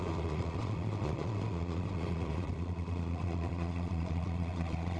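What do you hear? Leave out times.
Dirt modified race car's engine heard from inside the cockpit, running hard at racing speed on a dirt oval.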